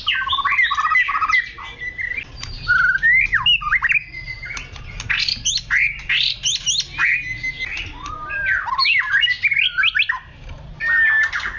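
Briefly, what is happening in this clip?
White-rumped shama singing: fast, varied phrases of whistles, trills and sharp chattering notes, separated by short pauses. A faint low hum runs underneath.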